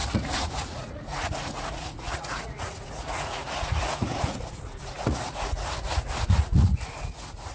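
Repeated rasping, rubbing strokes of a hand tool being worked over a wet white cement coat on a wall to smooth it. A few dull low thumps come in the second half.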